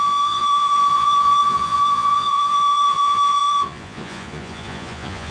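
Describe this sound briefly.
Steam whistle of a WP-class 4-6-2 steam locomotive, heard from inside its cab: two long blasts on one steady pitch.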